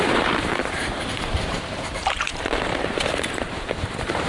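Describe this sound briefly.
Wind buffeting the microphone, with rustling and crackling handling noise from clothing and hands.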